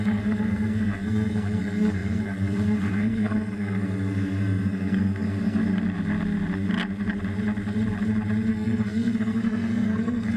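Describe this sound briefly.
Quadcopter's electric motors and propellers buzzing steadily, recorded from on board, the pitch rising and falling slightly as the throttle changes.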